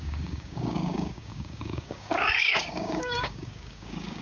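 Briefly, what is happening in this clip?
Domestic cat vocalizing close up: a string of short chirps and several raspy murmuring calls.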